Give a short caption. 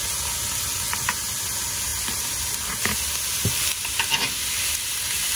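Onion rings sizzling gently in oil in a frying pan, with scattered clicks of a utensil.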